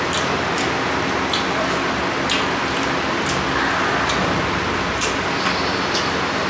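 A person chewing food with scattered short, wet mouth clicks over a steady background hiss.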